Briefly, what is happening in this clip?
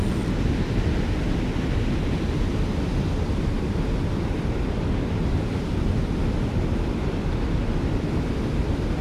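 Steady rushing of creek water spilling over a small waterfall, an even unbroken noise.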